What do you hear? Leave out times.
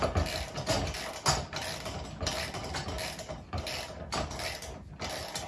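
A 7/16 inch wrench tightening a long bolt and nut on the steel frame of an Earthway garden seeder: a faint, irregular run of small metallic clicks and taps.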